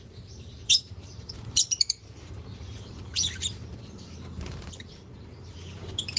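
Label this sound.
lovebird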